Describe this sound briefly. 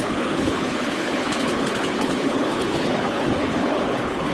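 Miniature railway train running steadily along its track, heard from aboard the passenger cars: continuous wheel-on-rail running noise with occasional faint clicks.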